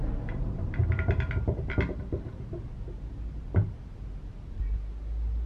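An old rusty metal saw attachment being handled and set down on a wooden workbench: a cluster of light metallic clicks and rattles, then a single knock a few seconds later.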